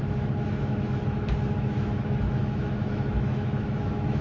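Steady low background hum made of several unchanging tones, with a couple of faint soft taps.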